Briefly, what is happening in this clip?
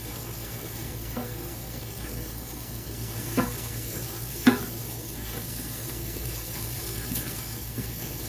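Diced bell pepper and garlic frying in olive oil in a nonstick skillet, a steady sizzle, while a slotted spoon stirs and scrapes through it. A few sharper knocks of the spoon on the pan stand out.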